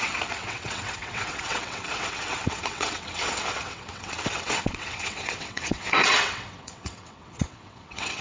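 Small plastic accessory bag crinkling as it is handled, then scattered light clicks and taps of small metal tools and parts. About six seconds in comes the loudest sound, a sharp metallic clink with a brief high ring.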